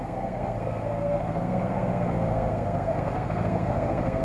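Land Rover engine running as the vehicle drives through a muddy off-road track toward the listener, growing steadily louder as it approaches.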